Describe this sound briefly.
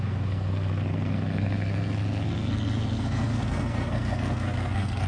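Classic and muscle cars driving past one after another, their engines running loud with strong low exhaust notes.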